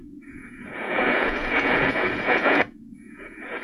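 Sangean PR-D19 portable radio being tuned up the AM medium-wave band: static and faint station audio from its speaker. The sound cuts out twice for most of a second, as the tuner mutes while stepping to the next frequency.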